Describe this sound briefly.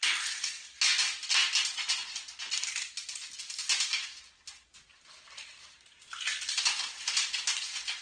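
Eggshells crushed by hand onto a metal baking sheet.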